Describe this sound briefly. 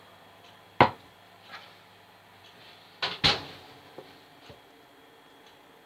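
A heavy ceramic casserole dish set down on a wooden chopping board with one sharp knock.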